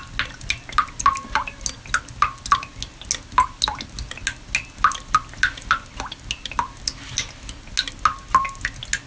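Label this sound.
background track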